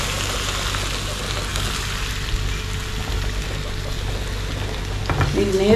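Marinated prawns and onion-ginger-garlic paste sizzling steadily in hot oil in a non-stick pan while a steel spoon stirs them, with a few sharp clicks near the end.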